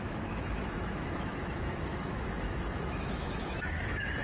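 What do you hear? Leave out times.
Outdoor garden ambience: a steady low rumble with indistinct voices and birds chirping now and then.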